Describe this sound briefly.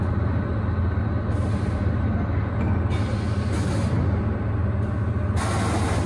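Automatic carpet rolling machine running with a steady low hum, broken by several short hisses of compressed air from its pneumatic cylinders.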